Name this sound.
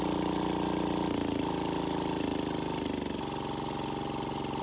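diesel engine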